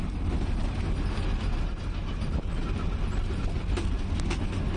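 Steady low rumble of a vehicle moving along a road, with a few short knocks about four seconds in.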